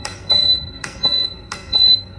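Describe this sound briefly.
Re·De Pot electric pressure cooker's control panel beeping at each press of its menu button.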